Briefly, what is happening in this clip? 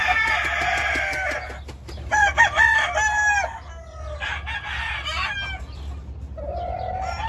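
Gamefowl roosters crowing one after another through the whole stretch, some crows running into each other, with shorter clucking calls in between. A steady low hum lies underneath.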